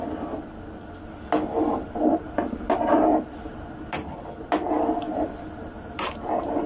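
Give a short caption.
A metal spoon stirring a thick simmering stew in a large pan: wet squelching of the sauce with a dozen or so sharp clinks of the spoon against the pan.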